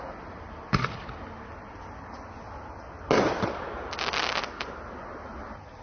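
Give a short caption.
2¼-inch aerial firework shells fired from tubes in a rapid series.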